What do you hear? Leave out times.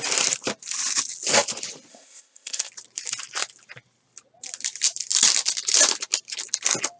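Foil trading-card pack wrappers being torn open and crinkled by hand, in a dozen or so separate crackling bursts with short pauses between.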